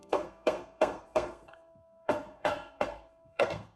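A mallet striking a Triumph 650's aluminium right-side crankcase half, eight blows in two quick groups of four, each with a short metallic ring. The blows work the case off the crankshaft's flywheel, which is clamped in a vise's soft jaws so the crankshaft itself is not hammered.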